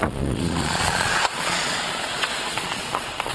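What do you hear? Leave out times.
Ice skate blades scraping and gliding over rink ice, with wind rushing over a skater-worn camera's microphone, and a few sharp clacks from sticks and puck.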